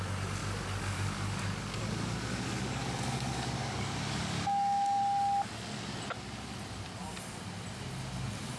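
Steady low hum of an idling vehicle engine, with a single loud, pure, steady beep lasting about a second midway through.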